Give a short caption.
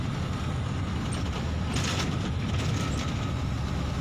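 Bus engine running steadily while the bus is under way, heard from inside the cabin.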